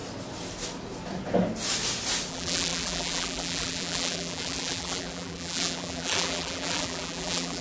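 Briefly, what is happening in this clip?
Pot of chicken broth coming to the boil.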